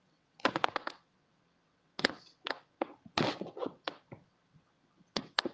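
Striped knee tarantula chewing a cricket: crisp crunching clicks that come in short clusters, several at a time, with brief silent gaps between them.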